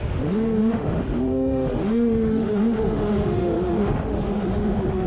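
Two-stroke 65cc motocross bike engines racing: the onboard bike's engine rises and falls in pitch with throttle and gear changes, with another bike's engine running close alongside.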